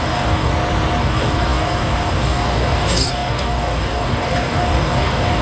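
Steady cockpit noise of a Bombardier Challenger 350 business jet in flight: a low rumble of airflow and engines with a faint steady hum. A brief high squeak sounds about halfway through.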